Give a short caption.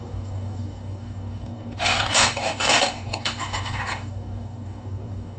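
GE over-the-range microwave oven: a keypad beep.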